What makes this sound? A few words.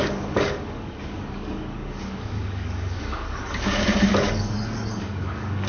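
sewing machine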